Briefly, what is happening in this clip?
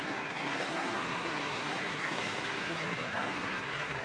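A pack of motocross bikes racing, many engines revving up and down at once in overlapping rising and falling whines.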